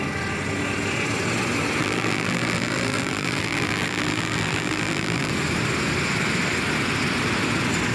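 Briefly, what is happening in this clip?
Passenger train running on the rails.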